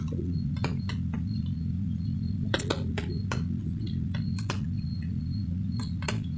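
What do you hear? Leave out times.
Log-cabin campfire burning, the wood crackling with irregular sharp pops over a steady low rumble.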